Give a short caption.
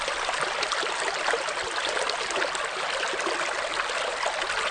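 Shallow rocky stream running over and between boulders: a steady rush of water with fine, constant splashing.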